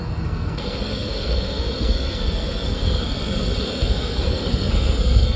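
Crab pieces going into hot cooking oil in a pot: the oil starts to sizzle about half a second in and keeps frying with a steady hiss.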